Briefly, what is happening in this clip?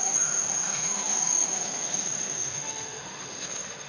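Ride-on miniature park train running along its narrow track, with a steady high whine over the running noise.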